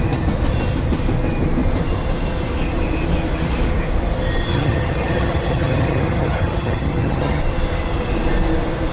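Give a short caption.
Double-stack intermodal well cars rolling past on steel wheels: a steady rumble and clatter on the rails with a constant hum. Brief high squeals from the wheels come now and then.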